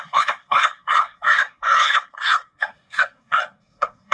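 A boy laughing hysterically in rapid, high-pitched cackles, about four or five a second, the bursts growing shorter and thinner in the second half.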